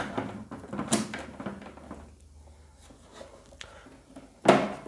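Hands handling wiring inside a plastic water-purifier housing: light rustles and scattered clicks, with a louder knock a little before the end.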